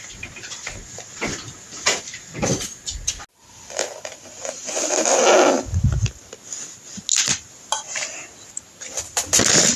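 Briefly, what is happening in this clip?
Handmade paper blind bag crinkling and rustling under handling, in irregular bursts with longer stretches, scattered clicks and a couple of dull thumps.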